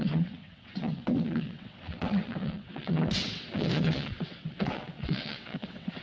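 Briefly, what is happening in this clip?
Two men scuffling in a fistfight: a string of irregular thuds and knocks from blows and grappling.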